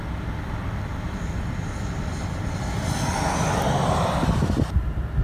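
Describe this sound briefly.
Low rumble of slow or idling highway traffic.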